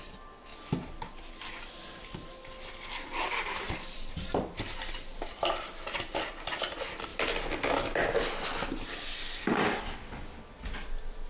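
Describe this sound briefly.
Hands handling and opening a cardboard trading-card box: irregular rubbing, sliding and rustling of cardboard and plastic card holders.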